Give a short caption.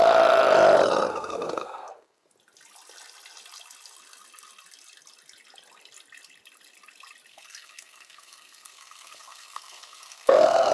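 Three loud burps.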